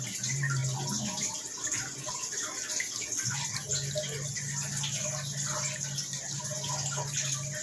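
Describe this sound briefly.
Water from an aquarium filter's outflow splashing and trickling steadily onto the surface of a turtle tank, with a low hum that comes and goes.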